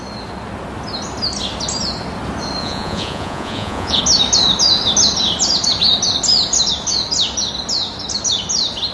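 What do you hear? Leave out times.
Birdsong: bursts of rapid, high chirping trills over a steady hiss.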